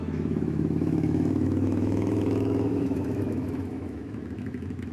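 Motorcycle engine running, loudest in the first three seconds and then fading.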